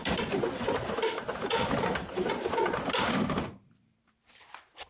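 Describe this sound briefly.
Honda snowblower's discharge chute being turned by its crank rod.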